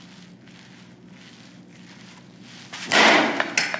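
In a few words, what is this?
softball bat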